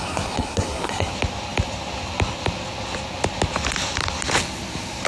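Stylus tapping and clicking on an iPad's glass screen during handwriting: a quick run of short, sharp clicks, several a second, with a louder cluster about three and a half seconds in.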